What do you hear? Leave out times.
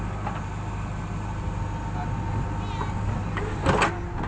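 Diesel engine of a JCB backhoe loader running steadily while the rear bucket digs and lifts soil, with repeated short knocks and scrapes from the digging.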